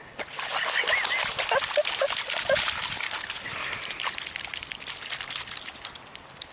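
A dog rolling in shallow wet mud and scrambling up through it: a dense run of wet splashing and squelching that thins out after about five seconds. A few short squeaky calls come through around two seconds in.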